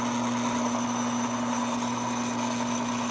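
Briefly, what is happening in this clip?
Electric motor of a Timken-type oil wear-test machine running steadily, spinning the test ring with a constant hum during a plain-oil test run.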